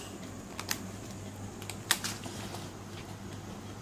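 Light taps and clicks of picture books and a cardboard box being handled, with a few sharp clicks about one and two seconds in.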